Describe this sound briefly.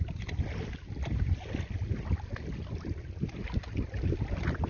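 Wind buffeting the microphone over lapping lake water.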